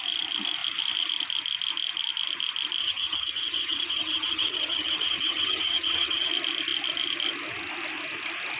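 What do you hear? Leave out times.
Running water gushing and splashing steadily through a small field ditch at a woven bamboo fish trap.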